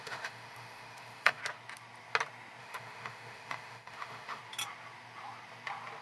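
Small clicks, taps and knocks of a Redragon Seyfert microphone, its cable and its plastic spider shock mount being handled and fitted together, with two sharper knocks about one and a half and two and a half seconds in, over a faint steady low hum.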